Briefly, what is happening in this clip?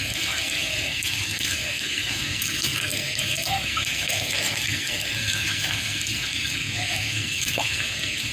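Water trickling and dripping, with scattered small wet clicks and splashes as hands scoop small fish out of a net into a bowl.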